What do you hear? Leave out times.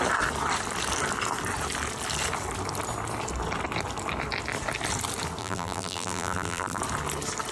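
Spaghetti being stirred and tossed with grated cheese in a metal pan: wet, sticky squishing of the noodles, with small irregular clicks and scrapes of the utensil against the pan.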